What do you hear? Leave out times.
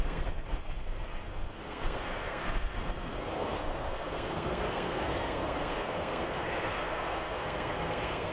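Twin-engine jet airliner climbing away at takeoff thrust: a loud, steady jet-engine roar with a heavy low rumble.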